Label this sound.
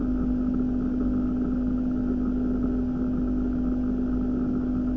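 hum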